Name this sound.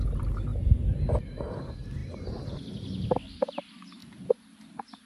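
animal calls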